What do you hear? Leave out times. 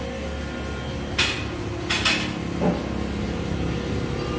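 A few sharp metallic clanks, about four and unevenly spaced, over a steady machine hum in a vehicle service bay.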